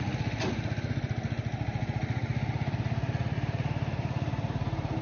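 Motorcycle engine idling close by with a steady, even putter, and a brief sharp click under a second in.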